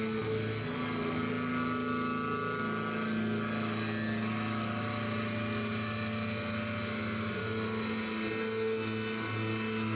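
Live noise rock: sustained droning, distorted electric guitars and amplifier noise, holding steady low tones under a dense hiss.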